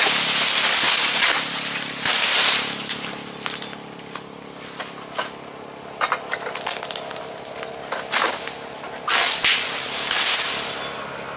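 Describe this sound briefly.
Long-pole palm harvesting sickle (egrek) hacking and pulling through an oil palm frond stalk: a long series of irregular sharp cuts and cracks with rustling of the frond in between.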